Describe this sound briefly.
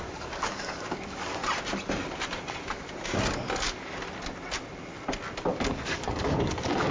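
Plastic bumper and grille parts and a wiring harness being handled and fitted: scattered light clicks and knocks.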